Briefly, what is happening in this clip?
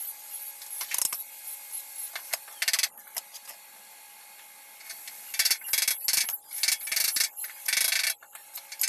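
Workshop hand-tool work: irregular clicks, scraping and rubbing.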